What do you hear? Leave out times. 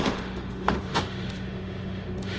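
Plastic bags of frozen food crinkling and rustling as they are shifted about in a pull-out freezer drawer.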